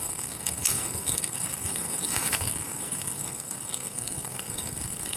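Steady high-pitched insect drone from the swamp, with one sharp click about half a second in.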